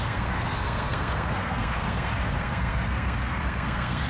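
Outdoor background noise: a steady low rumble with no distinct events.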